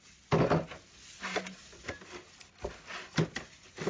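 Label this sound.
foil pan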